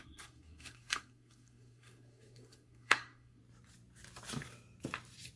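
Paper envelopes being handled, folded and pressed flat on a hard countertop: a few scattered light paper rustles and taps, the sharpest about two and a half seconds in, over a faint steady hum.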